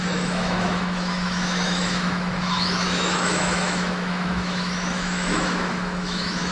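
Electric RC touring car's brushless motor whining up about five times, each a short rising whine as the car accelerates out of the corners, over the hiss of tyres on carpet.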